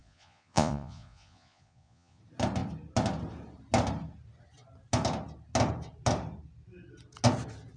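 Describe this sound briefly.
A run of heavy percussive thumps, each with a short ringing decay, over a low steady hum.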